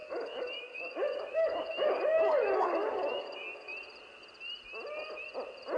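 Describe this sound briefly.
Owls hooting in two long bouts of calls, each ending in a falling note.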